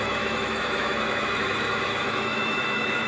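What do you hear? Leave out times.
CVA 1A toolroom lathe running steadily at speed, a mechanical hum with several steady whining tones over it.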